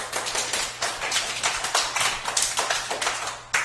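A group of people clapping their hands in applause, a quick dense patter of claps that stops just before the end.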